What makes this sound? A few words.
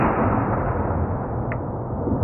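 shotgun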